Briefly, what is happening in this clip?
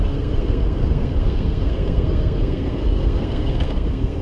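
Steady rumbling wind and road noise of a bicycle ride along a street, with a couple of short clicks.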